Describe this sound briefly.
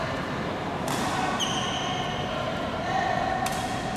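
Badminton doubles play in a large hall: repeated sharp racket strikes on the shuttlecock, short high squeaks of court shoes on the floor, and players' voices from several courts, all with hall echo.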